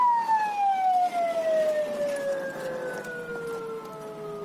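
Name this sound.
siren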